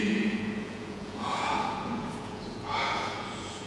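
Human vocal sounds: a short voiced sound, then two loud breaths about a second and a half apart.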